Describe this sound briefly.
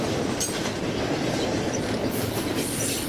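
Double-stack intermodal freight train's loaded well cars rolling steadily past over a grade crossing: a continuous loud rumble of steel wheels on rail with clattering over the track.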